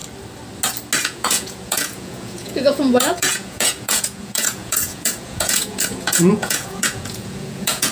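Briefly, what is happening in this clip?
Metal spoons and forks clinking and scraping on ceramic plates while eating.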